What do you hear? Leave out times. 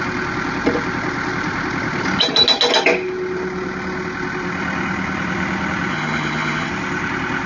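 Cat 432D backhoe loader's diesel engine running steadily while an Arrowhead S60 hydraulic breaker, on its first test after fitting, hammers a lump of concrete in two short bursts of rapid blows.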